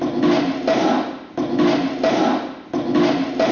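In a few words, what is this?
chair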